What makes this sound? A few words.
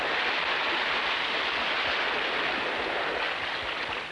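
ocean waves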